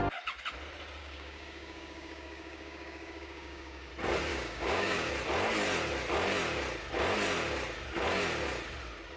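2020 Suzuki SV650X's 645 cc V-twin, breathing through its stock muffler, starts just under half a second in and idles steadily. From about three and a half seconds in it is blipped in short revs, about eight of them, roughly one a second, each falling back toward idle.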